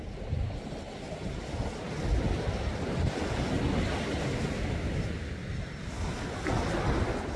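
Sea waves washing in and out, an irregular hiss that swells in the middle and again near the end, with gusts of wind rumbling on the microphone.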